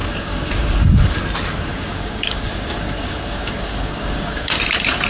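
Scattered clicks and scratches of Alexandrine parakeets' beaks and claws on a wire cage, with a cluster of them near the end. A dull thump comes about a second in.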